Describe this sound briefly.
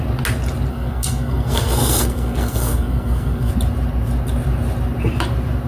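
Eating sounds: noodles slurped from a paper cup, with a few sharp clicks of utensils and a napkin rustle, over a steady low hum.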